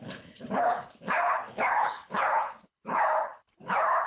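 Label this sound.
dog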